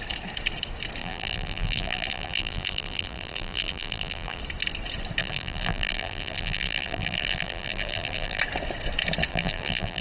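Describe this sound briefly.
Underwater ambience heard through a submerged camera.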